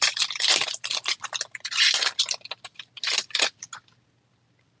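Baseball trading cards flipped quickly off a stack by hand, their surfaces and edges sliding and snapping against each other in rapid crisp strokes until about three and a half seconds in.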